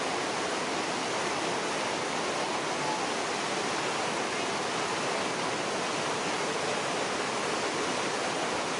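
Upper Nantahala River whitewater rapids rushing steadily and loudly at a 425 cfs release. The sound cuts out abruptly for a moment near the end, then the rushing resumes.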